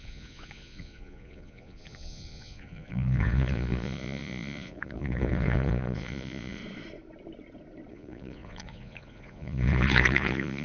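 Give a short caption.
Scuba diver breathing through a regulator underwater.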